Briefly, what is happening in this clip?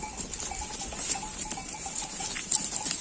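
A flock of sheep grazing, with the bells on the flock clinking faintly now and then among soft rustling.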